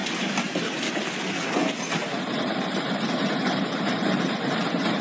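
Heavy hail coming down: a dense, steady roar of hailstones striking the ground and nearby surfaces, with many small hits in it. Its sound shifts slightly a little over two seconds in.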